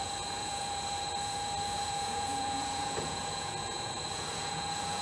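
Motor of a Macc S-391 A automatic metal-cutting band saw running at a steady pitch, just after it has spun up to speed, with a faint high electrical whine over an even machine noise.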